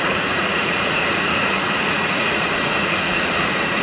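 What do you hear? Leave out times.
Steady running noise of track-maintenance machinery: the crew's rail service truck and its equipment at a work site on the rail, holding an even level without starts or stops.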